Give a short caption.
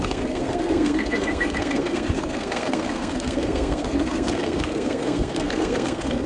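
Many racing pigeons cooing together in their transport crates, a dense, steady mass of low coos, with a few short high chirps now and then.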